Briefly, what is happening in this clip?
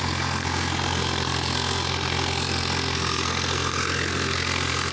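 Tractor diesel engine running.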